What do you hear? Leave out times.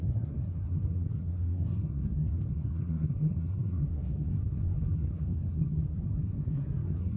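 Cabin noise of an Airbus A350-1000 taxiing: a steady low rumble from its Rolls-Royce Trent XWB engines at idle and the airframe rolling along the taxiway.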